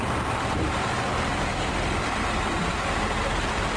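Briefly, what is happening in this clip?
Truck engines idling steadily.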